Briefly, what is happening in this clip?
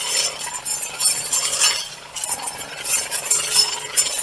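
Brush cutter with a saw-toothed sasa-ba blade slicing through grass and weeds: a rapid, irregular crackle and clinking of stems being cut, coming in clusters with each swing. Its small engine runs quietly at low throttle underneath, since this blade cuts with hardly any throttle opened.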